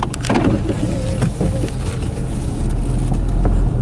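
Car engine and road rumble heard from inside the cabin, growing louder toward the end. A few sharp clicks and a short vocal sound come about half a second in.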